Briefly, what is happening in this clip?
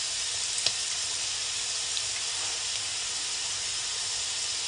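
Salmon patties frying in shallow oil in a skillet, with a steady sizzle.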